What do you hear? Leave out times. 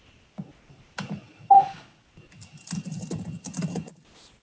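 Typing on a computer keyboard.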